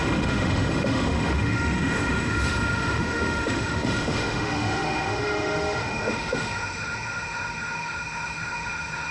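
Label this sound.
train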